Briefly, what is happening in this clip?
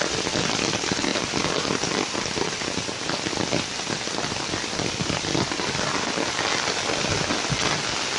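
Steady rain falling, a dense patter of single drops hitting close by over a constant hiss.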